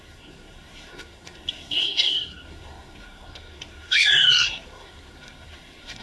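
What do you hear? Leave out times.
Budgerigars calling.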